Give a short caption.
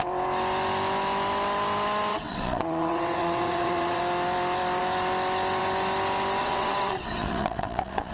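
Ferrari F40's twin-turbo V8 through a Tubi Style exhaust at full throttle.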